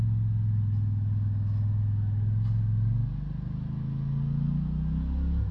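Small riding-tractor engine running under load while pushing snow, steady at first, its pitch dropping about three seconds in, then rising and falling again near the end.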